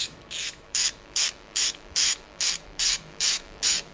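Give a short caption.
Ratchet clicking from a 1/2-inch (12.5 mm) drive socket ratchet worked back and forth by hand.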